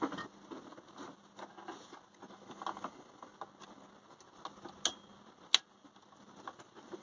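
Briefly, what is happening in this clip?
Hands handling wiring and a small electrical switch inside a backhoe cab dashboard: scattered light clicks and rustling as spade connectors are worked onto the switch terminals.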